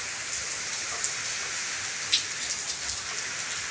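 Light rain falling on leaves: a faint, even hiss with scattered drops ticking, the sharpest a little over two seconds in.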